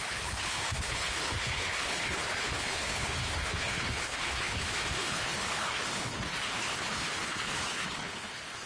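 Skis sliding over packed snow, a steady hiss that swells and eases in waves, with wind rushing over the microphone while skiing downhill. It fades gradually near the end.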